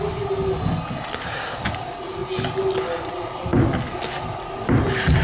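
A knife cutting through a wheel of semi-hard aged cheese on a wooden cutting board: quiet handling with faint ticks, then three sharp knocks in the last two seconds.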